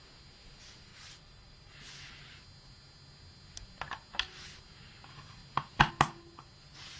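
Hard plastic clicks and clacks as lithium cells are handled and pushed into the spring-loaded slots of a TrustFire TR-001 charger: a cluster of sharp clicks about four seconds in, then two loud clacks about six seconds in, with soft rustling between.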